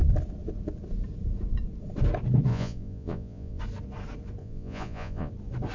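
A spoon stirring thick cocoa cake batter in a glass bowl, with irregular soft scrapes and clicks of the spoon against the glass.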